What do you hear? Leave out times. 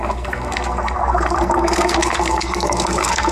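Water bubbling and fizzing in a bucket as an odor-removal puck dissolves, with an air bubbler running in it.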